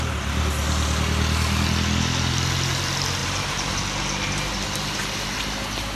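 Low rumble of road traffic under a steady wash of outdoor noise, slowly fading.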